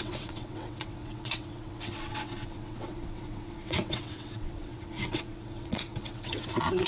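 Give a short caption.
Scissors snipping through thin cardstock covering a cardboard box corner, with the card crinkling and being handled. The sound is a series of sharp, irregular clicks and crackles.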